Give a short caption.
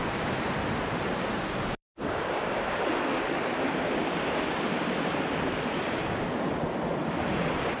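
A mountain stream's water rushing steadily.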